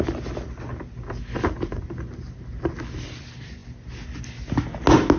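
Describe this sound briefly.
Gloved hands handling a coated-canvas handbag with leather trim and brass hardware.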